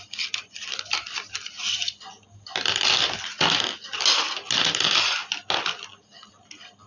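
A bunch of wooden coloured pencils clicking and clattering against one another as they are handled and set down beside a notebook. Light clicks come first, then louder rattling bursts from about two and a half seconds in.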